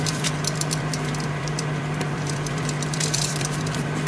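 Small irregular clicks and scratchy rustles of a black leather watch strap and its steel buckle being handled and fastened on a wrist, busiest at the start and sparse in the middle, over a steady low hum.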